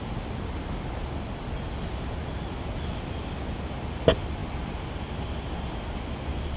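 Open-air ambience: a low steady rumble with faint rapid insect chirping, and a single sharp click about halfway through.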